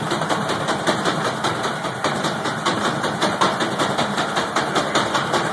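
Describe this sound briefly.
Pink latex punch balloon being batted rapidly on its elastic band, a fast, even run of soft taps and slaps.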